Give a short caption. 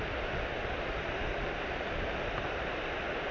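Steady outdoor rushing noise of wind and small waves on open water, even throughout with no distinct events.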